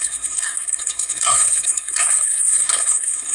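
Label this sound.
spoon and pan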